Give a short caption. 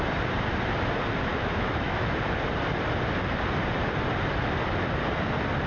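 Steady rush of wind and propeller-engine noise on a camera mounted under the wing of a single-engine skydiving plane in flight.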